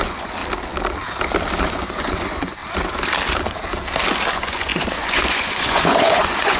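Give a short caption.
RC rock crawler heard from on board, its tires and chassis knocking and clattering irregularly over loose flat creek-bed stones, over a steady high whine.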